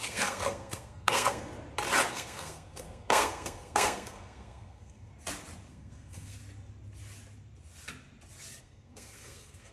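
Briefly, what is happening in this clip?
Hand tools scraping and knocking on brick and mortar.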